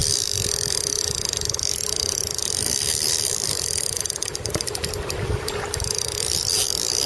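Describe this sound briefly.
Spinning reel being cranked in a steady retrieve, a fine mechanical whirring.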